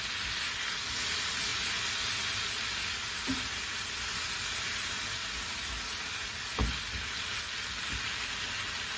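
Strips of hard tofu sizzling in oil in a nonstick frying pan while being stirred and turned with a spatula, the tofu just starting to brown. A single light knock sounds about six and a half seconds in.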